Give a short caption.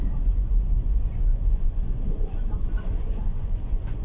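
Cabin sound of an Alexander Dennis Enviro500 MMC double-decker bus on the move: a steady low engine and road rumble, with a humming drone that shifts in pitch as the bus changes speed, and occasional brief knocks and rattles from the body.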